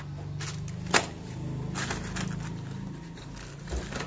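Packaging being handled: paper and plastic rustling and crinkling, with a few sharp clicks and knocks, the loudest about a second in. A low steady hum runs underneath.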